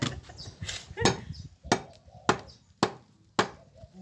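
Heavy cleaver chopping fresh beef on a wooden tree-stump chopping block: about six sharp strikes, a little over half a second apart.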